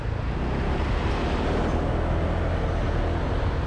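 Motorbike running steadily along a road, heard as a continuous low rumble of engine and wind on an action camera's microphone.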